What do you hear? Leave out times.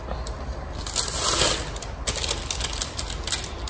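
Light, irregular tapping of fingers on the rim of a small wire-mesh sieve, shaking icing sugar through it.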